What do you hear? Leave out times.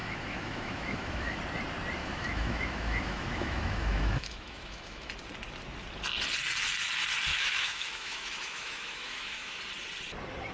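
Food sizzling in a pan over a campfire, heard in several short cuts.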